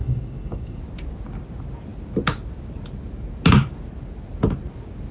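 A few faint, sharp clicks of a lock pick working the back pin of a brass Euro cylinder, four in all and spread out, the loudest a little past the middle. The pin is giving no feedback yet.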